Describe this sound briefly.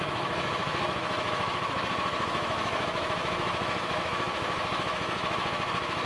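Air compressor running steadily to feed a gravity-feed paint spray gun, with the hiss of air and paint from the gun as a signboard is spray-painted.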